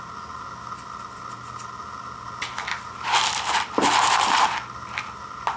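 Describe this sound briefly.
Packaging being handled.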